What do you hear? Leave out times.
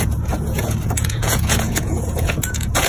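A black nylon drawstring bag being handled.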